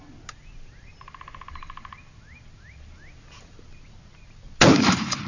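A single shotgun blast about four and a half seconds in, fired at a strutting wild turkey. After it the shot turkey flops and beats its wings in the grass. Faint bird calls come before the shot.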